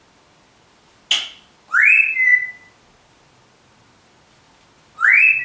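Congo African grey parrot whistling: two rising whistles about three seconds apart, each levelling off into a short held note. A brief harsh noise comes just before the first.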